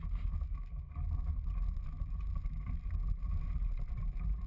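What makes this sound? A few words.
kart engine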